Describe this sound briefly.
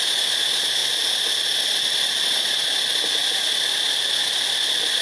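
Steady high-pitched drone of an insect chorus in the trees.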